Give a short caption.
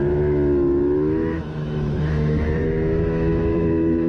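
Ohvale 110 race minibike's single-cylinder four-stroke engine heard from on board at racing speed, its pitch climbing and falling back several times as it accelerates and slows through the corners.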